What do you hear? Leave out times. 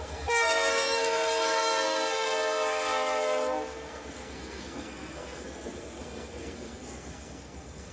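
EMD SD40-2 diesel locomotive sounding its multi-tone air horn in a long, long, short, long pattern, the grade-crossing warning, over the low rumble of its 16-cylinder two-stroke diesel engine. After the horn, the train's freight cars roll past on the rails.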